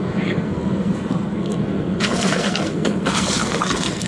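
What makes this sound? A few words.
water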